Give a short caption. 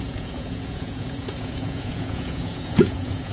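Minced meat sizzling in a non-stick pot while a wooden spoon stirs and scrapes it.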